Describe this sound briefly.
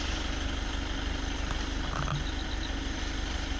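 A safari vehicle's engine idling with a steady low hum.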